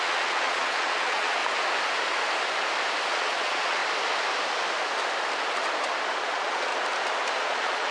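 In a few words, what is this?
waterfall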